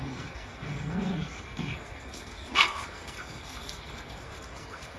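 Dogs playing and chasing each other, fairly faint: a few low, gruff barks in the first second and a half, then one short sharp yip about three seconds in.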